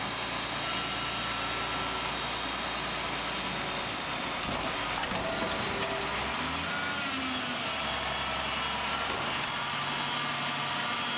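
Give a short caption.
Mack MR front-load garbage truck's diesel engine running under the work of its Pak-Mor body's hydraulics.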